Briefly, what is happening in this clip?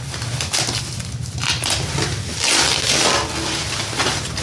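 Packaging wrapping crinkling and rustling in irregular handfuls as a thin polypropylene 3D-printer bed sheet is unwrapped and pulled out.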